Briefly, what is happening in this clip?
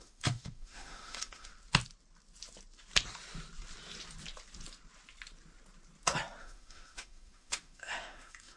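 Hand slapping, pressing and smoothing wet mud plaster onto a wooden log, giving irregular squelches, crunches and soft slaps.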